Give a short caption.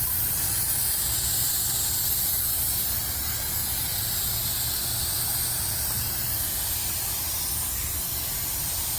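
Compressed-air spray gun hissing steadily as it sprays activator over hydrographic film floating on the dip tank's water, with a low hum underneath.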